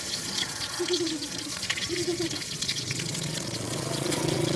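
Tilapia frying in a pan of oil: a steady sizzle with fine crackling. A low hum comes in about three seconds in and grows louder.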